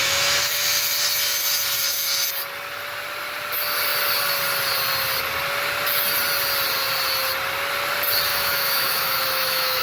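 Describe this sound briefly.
Angle grinder spinning up and cutting the iron rear shaft of a hammer-drill armature in several passes, its motor whine dipping in pitch under load, with loud gritty cutting noise.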